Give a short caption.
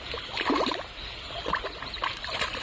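Thick wet mud squelching and sloshing as hands grope and pull through it, with irregular splashes and slaps.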